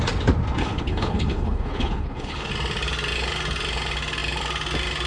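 Boat trailer's hand winch ratcheting in rapid clicks as the boat is hauled up onto the trailer rollers, for about two and a half seconds. It then gives way to a steady hiss with a low hum.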